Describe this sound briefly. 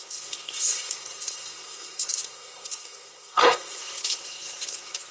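Flatbread dough cooking on an electric griddle.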